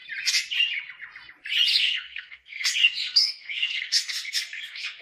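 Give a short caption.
Budgerigars warbling and chattering almost without pause, mixed with sharp squawks: the courtship chatter used to bring pet budgies into breeding condition.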